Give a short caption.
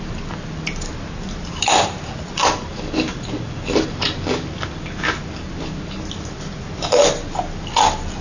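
Crunching bites into crisp soya katori shells.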